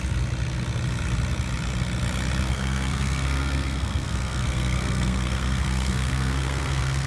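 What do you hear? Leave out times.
Oliver 88 tractor's six-cylinder engine running steadily, not yet under load, as the tractor drives up to the pulling sled.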